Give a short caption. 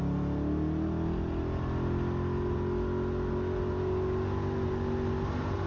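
Koenigsegg Regera's twin-turbocharged 5.0-litre V8, with its electric motors, at full throttle from a standstill, heard on board.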